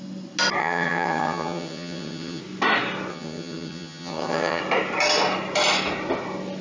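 A wooden spatula knocking against a stainless-steel skillet, the first hit with a brief metallic ring, then a single sharp knock and a short run of clattering knocks, over a steady low hum.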